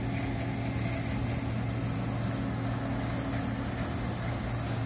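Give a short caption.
Wirtgen W 100 F cold milling machine at work milling asphalt.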